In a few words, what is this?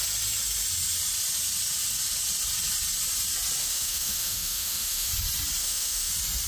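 pressure cooker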